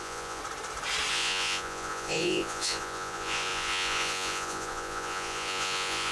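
Rotary cutter rolling through folded quilting fabric along a clear acrylic ruler on a cutting mat: two rasping cutting strokes of about a second each, over a steady background hum. A brief vocal sound comes between the strokes.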